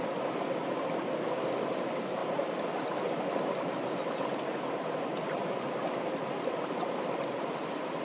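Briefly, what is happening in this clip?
Water spilling over a small stepped weir into a churning pool: a steady, even rush of flowing water.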